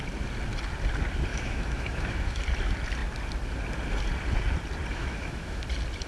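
Steady wind buffeting a deck-mounted action camera's microphone, with sea water sloshing and splashing around a sea kayak's hull.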